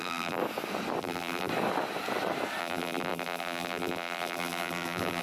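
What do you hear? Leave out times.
Diesel engines of a DISD SD300N wheel loader and a dump truck running under load while moving and tipping sand.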